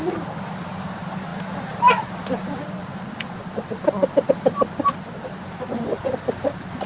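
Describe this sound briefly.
Gamefowl roosters clucking in short runs of quick low clucks.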